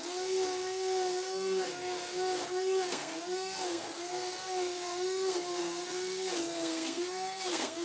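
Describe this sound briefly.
Krisbow string trimmer running, its nylon line whipping through grass.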